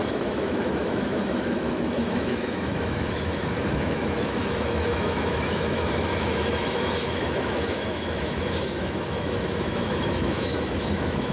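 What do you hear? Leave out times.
Freight cars rolling past: a steady rumble of steel wheels on the rails, with scattered clicks and clanks from wheels and couplers here and there.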